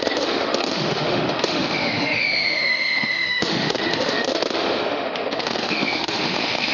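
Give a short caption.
Mascletà: a dense, loud, continuous barrage of firecracker detonations.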